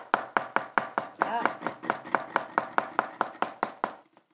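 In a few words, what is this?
oil pastel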